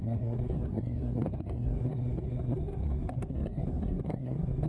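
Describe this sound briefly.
Indian motorcycle's V-twin engine running steadily at highway cruising speed, heard from the rider's seat with wind rush over the microphone.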